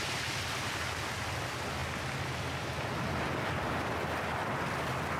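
Small sea waves washing onto a stony beach, the surf noise swelling, easing a little, then swelling again toward the end.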